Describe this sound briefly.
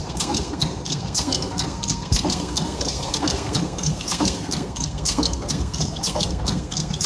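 Automatic dry-cell battery shrink-sleeve packaging machine running steadily: a fast, even clatter of sharp mechanical clicks over a constant low hum.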